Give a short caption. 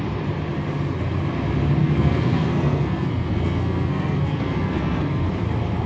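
NABI 40-SFW transit bus's Cummins ISL9 diesel engine, heard from on board.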